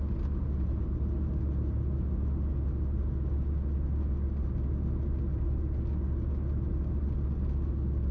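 A 1981 Volkswagen Rabbit pickup driving along, a steady low drone of engine and road noise that holds an even pitch with no revving or gear changes.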